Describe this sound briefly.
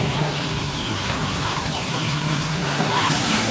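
Chickens clucking.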